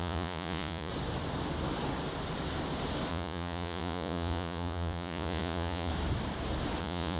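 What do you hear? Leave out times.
Steady rushing noise of wind buffeting the microphone, mixed with the wash of water along a riverboat under way.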